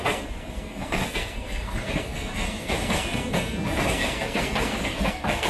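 Indian Railways express passenger coach running at speed, heard from its open window: a steady rumble of wheels on the track with repeated clacks as the wheels pass over rail joints.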